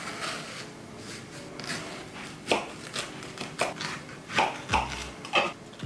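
Kitchen knife cutting leeks on a plastic cutting board: a few sharp knocks of the blade against the board among faint crunching and rustling of the leaves as they are handled.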